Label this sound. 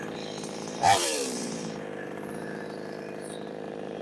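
chainsaw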